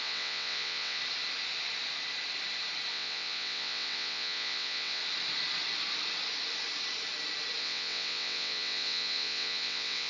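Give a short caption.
9 kW HSD spindle on a CNC router whining at speed as it mills polystyrene foam, with the hiss of the cut.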